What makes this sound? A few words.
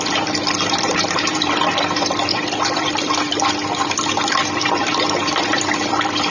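running water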